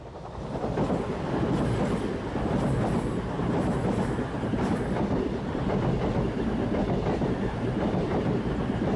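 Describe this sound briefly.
CrossCountry Voyager diesel multiple unit approaching and passing close by at speed, wheels clattering over the points.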